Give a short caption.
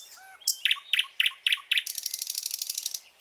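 Common nightingale singing: about five phrases with short pauses between them. Each phrase mixes sharp varied notes, fast trills of one repeated note and harsh buzzy rattles.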